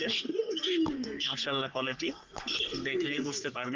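Domestic pigeons cooing in a cage, several low coos one after another.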